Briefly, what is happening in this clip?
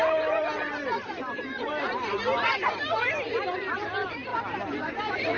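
Crowd chatter: several voices talking over one another at once, none clear enough to make out.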